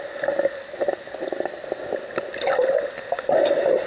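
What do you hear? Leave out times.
Water sloshing and gurgling heard through a camera held just under the sea surface, muffled.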